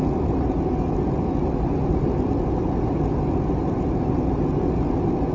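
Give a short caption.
Steady cabin noise of an Airbus A321 in flight, heard at a window seat over the wing: a deep, even rush of engine and airflow with a faint steady hum, unchanging throughout.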